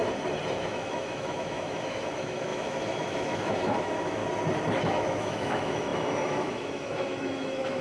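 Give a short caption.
London Underground 1973 Stock train running, heard from inside the car: a steady rumble with a traction-motor whine that slides in pitch.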